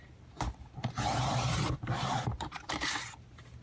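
Sliding paper trimmer cutting cardstock: a sharp click, then the cutter head scrapes along the rail through the sheet for just under a second, followed by a few lighter clicks and short scrapes.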